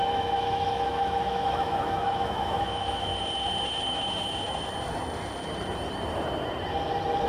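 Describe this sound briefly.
Electroacoustic sound-art drone: several steady, high sustained tones over a rough, rumbling noise bed.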